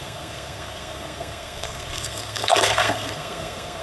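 Canoe paddle stroke on calm water: one short splash about two and a half seconds in, dying away raggedly, against otherwise quiet surroundings.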